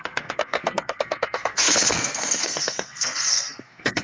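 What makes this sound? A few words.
autocannon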